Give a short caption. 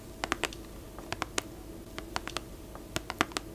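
Close-miked eating sounds.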